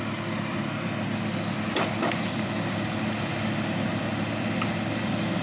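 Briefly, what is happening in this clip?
Case IH Steiger four-wheel-drive tractor's FPT 12.9-litre engine running steadily under load while it pulls a vertical tillage tool across the field.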